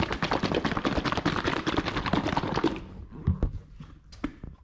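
A quart bottle of 3M Perfect-It machine polish shaken hard by hand to mix it before use: a fast, even sloshing rattle at about eight strokes a second, which stops about three seconds in. A few scattered knocks follow.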